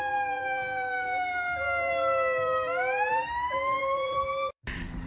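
Emergency-vehicle siren wailing, its pitch falling slowly and then rising again about two and a half seconds in, with a second, steadier tone beneath it. It cuts off suddenly near the end.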